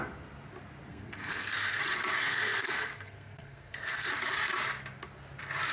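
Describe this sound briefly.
Rotary telephone handset lifted off its cradle with two sharp clacks.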